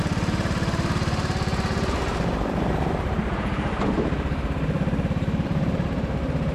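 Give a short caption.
Rental go-kart's small petrol engine running close by, its pitch rising and falling with the throttle.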